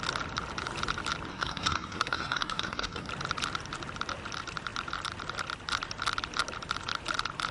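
Bicycle rear freewheel ticking so fast it runs together into a steady buzz while the bike coasts; it cuts off near the end, as pedalling would.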